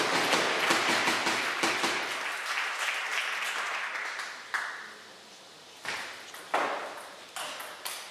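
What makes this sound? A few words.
table tennis ball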